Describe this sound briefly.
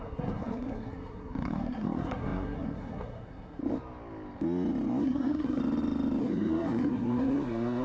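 Dirt bike engine revving hard through a muddy water crossing, its pitch sweeping up and falling back with the throttle and gear changes.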